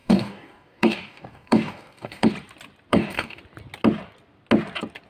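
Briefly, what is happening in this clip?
Machete chopping into the bark of a felled tree trunk.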